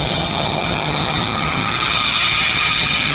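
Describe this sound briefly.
Boeing C-17 Globemaster III's four turbofan jet engines running overhead, a steady rush with a high whine of several held tones.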